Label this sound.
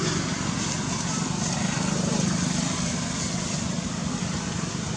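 traffic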